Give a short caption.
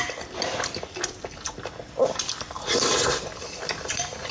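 Close-up eating sounds: wet chewing and lip-smacking of a mouthful of meat and rice, with a metal spoon clinking and scraping on the plate.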